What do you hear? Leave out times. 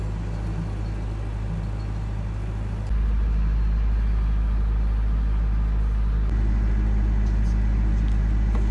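A handheld angle grinder cutting a sawn bluestone panel.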